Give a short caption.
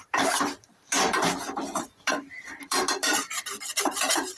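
A spoon scraping and stirring crumbly flour mix against the sides and bottom of an aluminium pan as it is dry-roasted, in quick irregular rasping strokes with a couple of short pauses.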